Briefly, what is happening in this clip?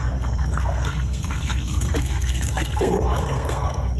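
Shallow creek water trickling.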